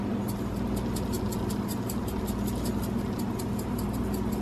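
Dried thyme being shaken from a spice jar into a pot of soup: a quick run of faint ticks, over a steady low hum.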